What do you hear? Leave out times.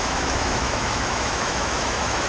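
Water rushing over a small river weir.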